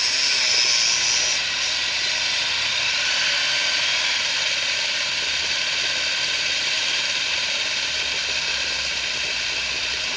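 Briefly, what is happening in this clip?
Steady hissing road noise from a column of motorcycles riding slowly on a wet road, with no clear engine note standing out.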